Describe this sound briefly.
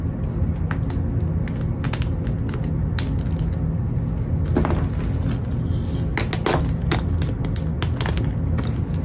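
Hands crushing and crumbling dried pink dyed blocks into powder in a plastic tub: irregular sharp snaps and crackles over a soft gritty crunch, with a few louder snaps now and then, over a steady low hum.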